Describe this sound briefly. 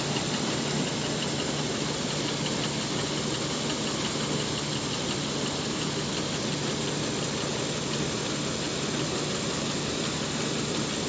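Sonalika DI-60 RX tractor's diesel engine running steadily under load, powering a tractor-mounted combine harvester's cutting and threshing machinery.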